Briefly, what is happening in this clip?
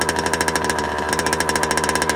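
Two-stroke petrol engine of a Losi DBXL 2.0 gas 1/5-scale RC buggy idling steadily, its fast, even putter holding one pitch.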